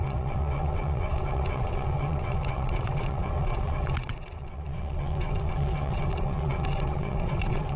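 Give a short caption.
Riding an electric mountain bike: a steady low rumble of wind on the camera microphone and tyre noise, broken by many sharp clicks and rattles as the bike goes over bumps in the road.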